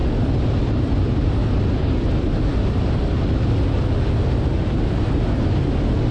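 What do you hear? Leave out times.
Honda S2000 cruising at a steady speed: an even, low rush of wind and road noise that holds constant, with no revving or gear changes.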